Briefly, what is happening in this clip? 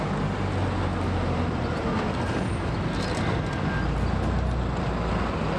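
Bus engine running steadily amid road traffic noise.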